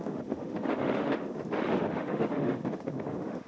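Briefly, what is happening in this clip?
Heavy rain pouring onto a car's roof and windshield while driving through a thunderstorm's rain core.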